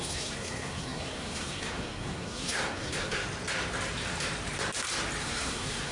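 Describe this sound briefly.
Water poured from a bucket splashing and dripping on the metal top of a server rack cabinet, in several short bursts, over a steady hum.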